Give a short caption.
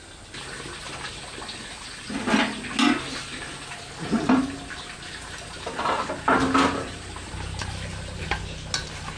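Kitchen work: pots and utensils knocking and clinking.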